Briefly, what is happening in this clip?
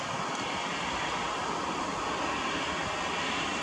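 Airbus A320-214's CFM56 turbofan engines running at taxi power: a steady jet whine and rumble.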